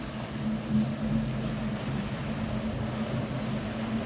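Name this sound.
boat engine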